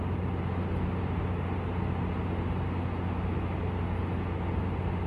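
Steady low drone of heavy machinery running: a constant hum under an even, noisy rumble that does not change.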